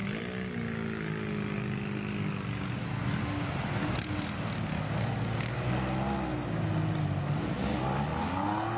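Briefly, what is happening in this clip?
Off-road 4x4's engine revving up and down as it works through the course. The pitch rises and falls several times.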